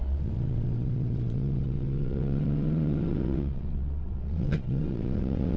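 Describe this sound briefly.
A 1957 Chevrolet Bel Air's 350 V8 with headers and dual exhaust pulling at full throttle, heard from inside the cabin.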